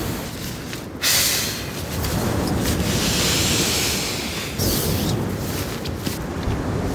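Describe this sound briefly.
Wind and surf with rustling and handling of tent fabric and camping gear, broken by several short swishes and bumps.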